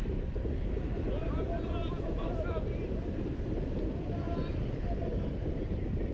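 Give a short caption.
Wind buffeting a camera microphone, a steady low rumble.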